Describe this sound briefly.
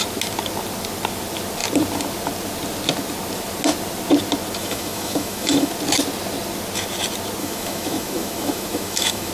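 Irregular light clicks and taps of metal and plastic from the removed disc-loading mechanism of a Sony MDS-JE520 MiniDisc deck as it is handled and probed with a screwdriver.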